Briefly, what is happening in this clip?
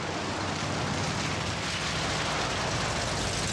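An early-1970s Dodge Challenger's engine running as the car drives up a wet street, growing louder as it approaches, with tyre hiss on the wet road.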